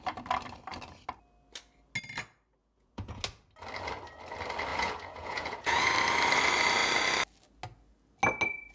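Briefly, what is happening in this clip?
Kitchen prep sounds in sequence. Kitchen scissors snip through shredded dried pollock in a run of short clicks, and a tap runs in several stretches.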